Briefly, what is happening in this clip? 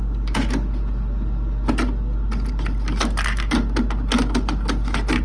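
JVC TD-W95 cassette deck's transport buttons and tape mechanism clicking and clunking as they are operated: sharp mechanical clicks, single and in quick clusters, over a steady low hum.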